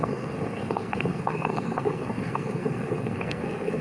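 Pot of oatmeal simmering on a canister stove turned down low, making faint, irregular small bubbling pops.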